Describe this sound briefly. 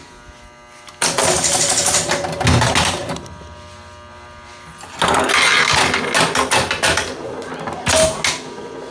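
Electromechanical 1977 Williams Argosy pinball machine in play.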